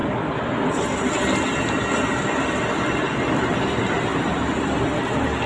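A masala-marinated seer fish (vanjaram) slice laid into hot oil on a dosa tawa about a second in, then sizzling steadily as it starts to shallow-fry.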